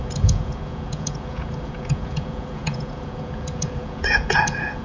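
Sparse, quiet clicks of a computer keyboard and mouse: about ten single clicks spread irregularly.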